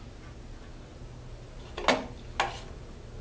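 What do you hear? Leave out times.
A metal square and pencil handled on a wooden board as marks are drawn: scattered light clicks and taps.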